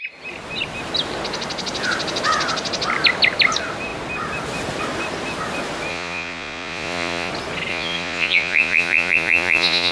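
Several songbirds singing over a steady rushing background noise, with a fast trill early on and a run of about six quick down-slurred notes near the end; the sound starts after a brief drop-out and cuts off abruptly shortly before the end.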